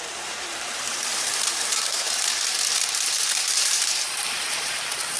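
A model passenger train running past close by, its wheels clicking rapidly over the track. The running noise rises from about half a second in, is loudest in the middle and eases near the end.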